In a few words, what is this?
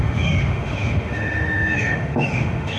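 bird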